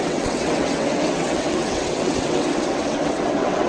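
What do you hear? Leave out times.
A pack of stock cars racing on a short oval, their V8 engines blending into one loud, steady drone. The engine pitches slowly slide up and down as the cars go by.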